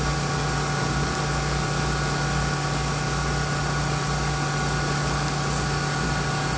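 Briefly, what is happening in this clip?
A steady hum with a few fixed tones and a hiss behind it, with no change in level.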